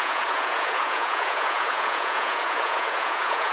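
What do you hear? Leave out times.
Small stream running over rocks in a little cascade: a steady, even splashing of water.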